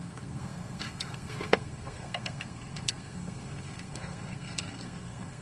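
Light metallic clicks and taps, scattered over several seconds with two sharper ones, as a banjo bolt is handled and tried in the threads of a new brake caliper. A steady low hum runs underneath.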